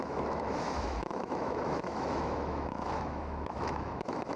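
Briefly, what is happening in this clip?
Aerial fireworks shells launching and bursting overhead in quick succession, a dense, continuous run of bangs and crackling with no pause.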